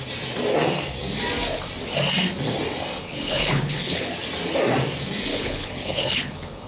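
Long metal ladle stirring basmati rice and water in a large aluminium pot, the rice-laden water swishing and sloshing in repeated strokes about every second or so.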